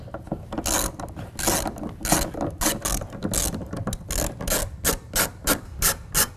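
Hand ratchet with a T50 Torx bit being worked back and forth to unscrew a truck-bed tie-down cleat, clicking in a run of short strokes that come faster in the last couple of seconds.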